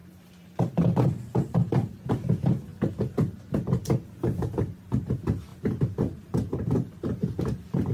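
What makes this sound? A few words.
knocking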